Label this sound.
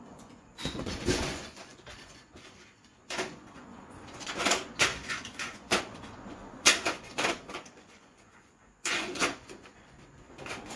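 power drill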